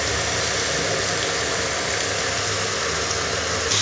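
Onion-tomato masala frying in oil in a wok, a steady soft sizzle, a little louder near the end.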